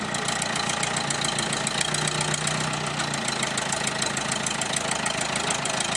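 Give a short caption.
Farm tractor's engine running with a fast, even beat while its front-end loader lifts the front of a car.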